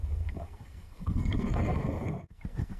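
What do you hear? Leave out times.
Scuba diver breathing through a regulator underwater: a short hiss on each inhale.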